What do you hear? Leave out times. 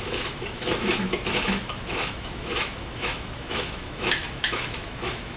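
A person chewing a mouthful of crunchy breakfast cereal in milk.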